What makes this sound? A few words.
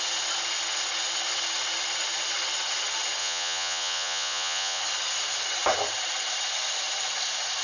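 band saw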